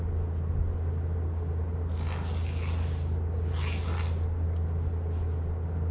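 Pencil scratching along a steel straightedge on a wooden guitar top: two short strokes, about two and four seconds in, over a steady low hum.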